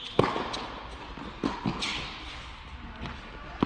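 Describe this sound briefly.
Tennis rally on an indoor hard court: sharp pops of the ball coming off the racquets and bouncing on the court.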